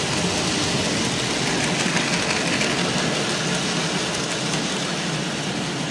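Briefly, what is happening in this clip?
OO gauge model goods train running past, its wagon wheels rolling steadily over the track with faint ticks.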